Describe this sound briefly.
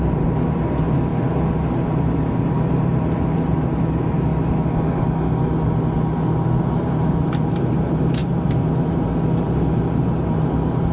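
Bombardier Q400's Pratt & Whitney PW150A turboprop and six-bladed propeller running at taxi power, heard inside the cabin as a steady drone with a strong low hum.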